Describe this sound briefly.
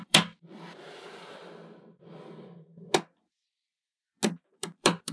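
Small magnetic balls clicking and snapping together in quick runs as rows and slabs of balls are pressed onto a build, with longer stretches of dense rattling.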